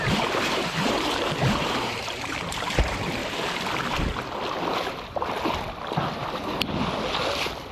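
Sea water splashing and sloshing close against a camera held at the surface and dipped in and out of the shallows, with irregular splashes and a rushing churn of water.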